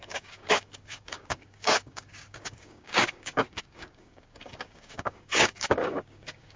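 Yellow masking tape being pulled off the roll in short rips and torn off, the strips pressed down across MDF panel joins, several times over. A faint steady low hum runs underneath.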